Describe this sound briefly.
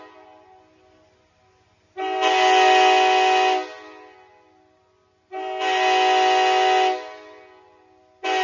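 Nathan K5LA five-chime locomotive air horn (a 1977 Amtrak FL9 "Corker" bigtag) blowing a chord in a series of blasts.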